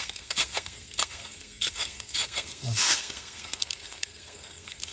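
Metal digging spade scraping and chopping into dry, sandy soil, with dry leaf litter crackling and a run of short scrapes and knocks; the loudest scrape comes about three seconds in.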